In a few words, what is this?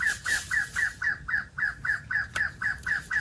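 bird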